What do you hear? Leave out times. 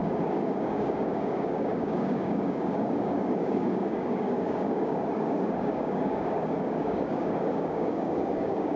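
Interior noise of a CTA Blue Line rapid-transit car running at steady speed: wheels on the rails and undercar equipment, an even, unbroken noise.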